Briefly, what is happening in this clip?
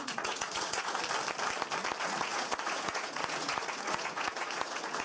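Applause from a room of people: many hands clapping, starting suddenly and holding steady.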